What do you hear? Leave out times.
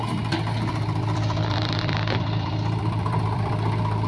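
JCB 3DX backhoe loader's diesel engine running steadily while it digs and dumps mud into a tractor trolley. Scattered clanks and thuds from the bucket and falling mud come through at intervals.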